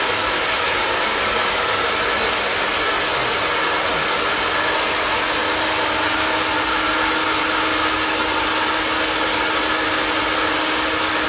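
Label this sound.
blower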